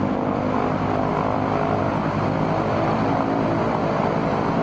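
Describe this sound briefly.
Il-14's right engine, a Shvetsov ASh-82T radial, running at a steady ground run-up with the propeller turning, after its oil cooler was replaced.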